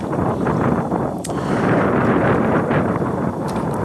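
Wind buffeting the microphone: an uneven low rush of noise, with one sharp click about one and a half seconds in.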